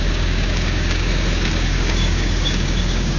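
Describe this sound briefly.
7¼-inch-gauge miniature train passing close by: a Union Pacific diesel-outline locomotive and its ride-on passenger cars rolling over the track with a steady low rumble.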